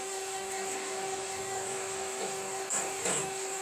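Gulgule deep-frying in hot oil in a kadai, a steady sizzling hiss over a steady low hum. Near the end a slotted metal spatula clicks twice against the pan while turning the fritters.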